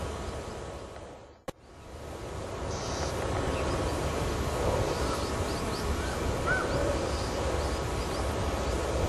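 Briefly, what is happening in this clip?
Outdoor marsh ambience: a steady background rumble with faint, high small-bird chirps scattered through it. The sound fades almost to nothing and back.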